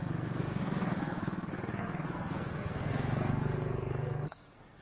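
An engine running close by, its pitch rising and falling a little, that cuts off suddenly about four and a half seconds in.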